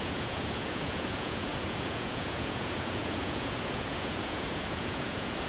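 Small waterfall pouring over rocks into a pool: a steady, even rush of water.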